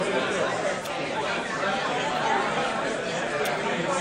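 Chatter of many people talking at once: overlapping conversations with no single voice standing out.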